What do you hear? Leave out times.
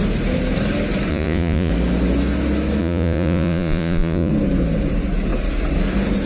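A delivery truck's engine heard from inside the cab while driving in traffic, over steady road noise.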